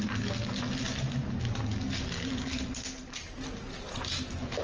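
Thin plastic wrapping crinkling and rustling as fingers pick it open, a run of light crackles and clicks over a steady low background hum.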